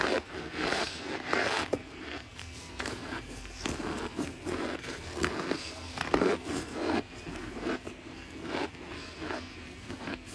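Close-miked biting and chewing of compressed cornstarch chunks: crunching bites at an irregular pace, one after another.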